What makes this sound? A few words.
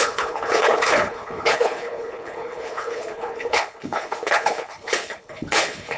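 cat toy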